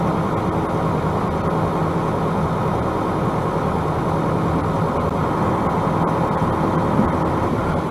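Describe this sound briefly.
Truck engine idling steadily while stopped at a light, heard from inside the cab.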